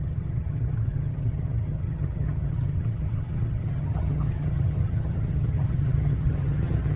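Diesel engine of a large decorated truck (dekotora) running at low speed as it creeps toward the listener: a steady low rumble.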